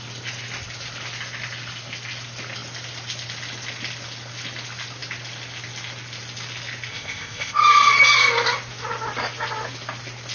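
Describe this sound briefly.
Heavy rain pouring down in a steady rushing hiss, over a steady low hum.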